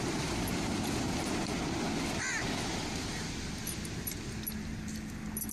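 A crow cawing once, about halfway through, over a steady low outdoor rumble.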